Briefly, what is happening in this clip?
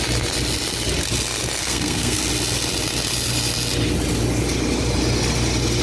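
MIG welding: the arc hisses and crackles in runs that stop and restart, over a steady low hum from the machinery.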